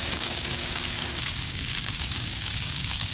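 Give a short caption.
Steady hiss of heavy wet snow falling.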